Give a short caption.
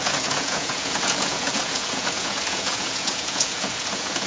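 Hail falling on the ground and leaves.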